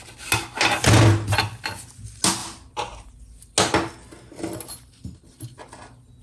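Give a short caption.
Irregular clicks and knocks of small steel valve parts, pins and hand tools being handled against a TH350C transmission valve body casting and the workbench during disassembly.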